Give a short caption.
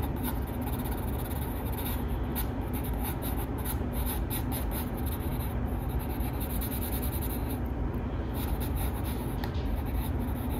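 Drawing strokes scratching across sketchbook paper, in stop-start runs with short pauses between them.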